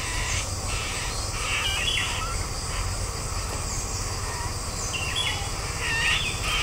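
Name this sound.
bird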